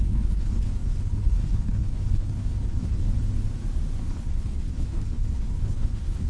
moving away thunderstorm ... xlr SASS on tripod to Zoom H6 ... dogs ... ducks ... voices in the background ...